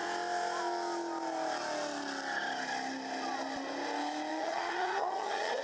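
A car's engine held at high revs while the car slides sideways on spinning rear tyres, with tyres squealing and smoking. The engine note dips slightly midway, then rises and wavers near the end as the revs are worked.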